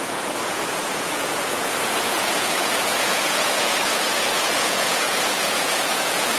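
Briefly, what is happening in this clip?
Rushing water of the Mekong River's rapids and cascades: a steady, loud wash of falling and churning water.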